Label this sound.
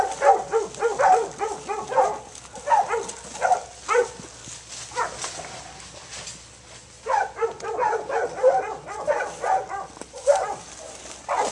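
dog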